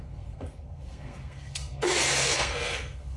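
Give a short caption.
A man breathing hard and forcefully while lifting a heavy kettlebell.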